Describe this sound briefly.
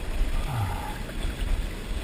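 Steady wash of a fast river's current flowing past, an even low rush with a rumble underneath.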